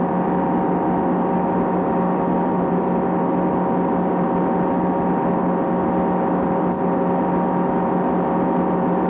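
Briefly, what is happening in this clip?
Twin Mercury outboard motors running steadily at constant throttle, a drone of several steady tones over wind and water noise.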